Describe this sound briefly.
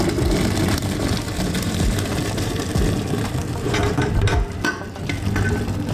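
Cooked red kidney beans and their hot cooking water poured from a metal pot into a stainless steel colander in a sink, the liquid splashing through and the pot and beans knocking and clinking against the colander.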